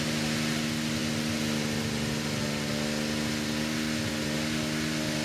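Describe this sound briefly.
McLaren MP4/2B's TAG-Porsche 1.5-litre twin-turbo V6 idling steadily.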